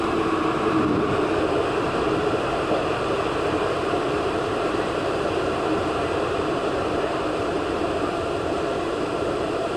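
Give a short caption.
Rubber-tyred Santiago Metro NS-2004 train running through a tunnel, heard from the driver's cab.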